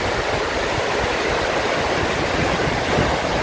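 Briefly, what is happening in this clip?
Lake Superior surf breaking and washing up on a sandy shore, a steady rush of water, with wind buffeting the microphone.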